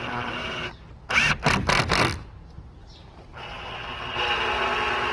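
Drill/driver driving screws through a butt hinge into a pine door jamb. The motor runs steadily for about a second, a few short loud bursts follow, and then comes a second, longer run of the motor starting about three and a half seconds in.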